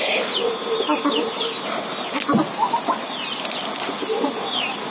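Hens clucking softly now and then, with a single sharp knock about two and a half seconds in.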